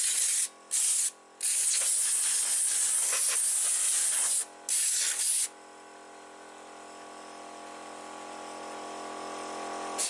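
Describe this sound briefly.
Compressed air from a blow gun hissing through a brush cutter engine's cooling fins and vents, blowing the dirt out.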